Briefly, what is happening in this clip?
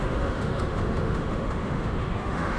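Wind rumbling on the microphone of a moving motorcycle, mixed with road and traffic noise.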